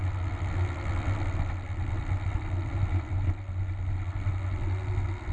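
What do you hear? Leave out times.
Wind buffeting a bike-mounted action camera's microphone while riding, with tyre rumble on the asphalt. It is a loud, steady low rumble with no breaks.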